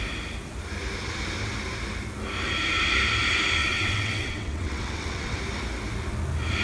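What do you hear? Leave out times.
A person's slow, audible yoga breathing.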